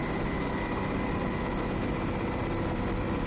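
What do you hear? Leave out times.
Dennis Trident 2 double-decker bus under way, heard from on board: a steady engine and drivetrain drone over road rumble.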